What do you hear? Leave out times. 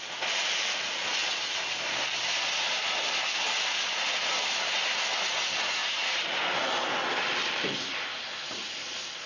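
Oxy-fuel cutting torch hissing as it cuts out old bolts in a pickup's bed.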